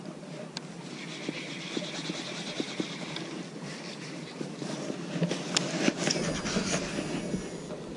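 Baitcasting reel handled: a fine, even whirring for about two seconds, then a few sharp clicks and knocks over a low rumble.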